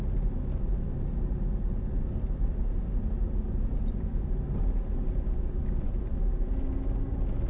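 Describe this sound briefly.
Ram Power Wagon pickup's Hemi V8 driving up a gravel road, heard from inside the cab: a steady low rumble of engine and tyres on gravel.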